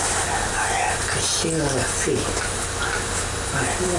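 A person's breathy vocal sounds, with two short utterances falling in pitch about halfway through, over a steady low hum.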